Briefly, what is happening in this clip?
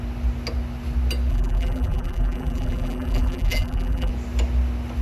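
Light metallic clinks and ticks at irregular intervals as steel wrenches knock against a car's tie rod and each other: an adjustable wrench holds the inner tie rod while a spanner works the tie rod end's nut loose. A steady low hum runs underneath.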